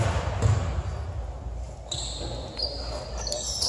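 A basketball dribbled on a hardwood gym floor, with a few bounces in the first second. About two seconds in, sneakers start squeaking on the court in short, high, stepping squeals.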